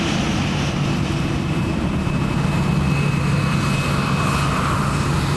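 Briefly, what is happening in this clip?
Jet airliner's engines running as the aircraft moves past close by.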